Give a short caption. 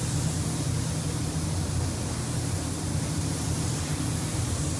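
Compressed-air gravity-feed spray gun hissing steadily as it sprays paint onto a car body, with a steady low rush of air underneath.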